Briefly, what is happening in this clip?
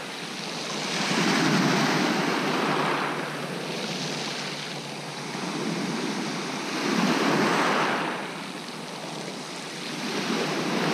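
Sea waves breaking and washing up a shingle beach.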